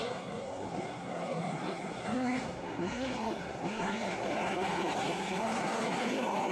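A pack of 1/5-scale petrol two-stroke RC car engines racing together. Their overlapping pitches keep rising and falling as the cars rev and back off around the track.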